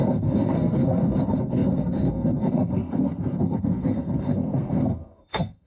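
Granite pestle grinding white rice around the inside of a new black granite Cole and Mason mortar: a steady, gritty scraping and crunching of rice grains against stone, which stops about five seconds in. The rice is being worked to a flour-like powder to season and seal the new stone.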